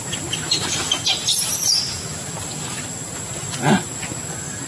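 A quick run of short, high-pitched animal chirps and squeaks about a second in, then one short lower call near four seconds.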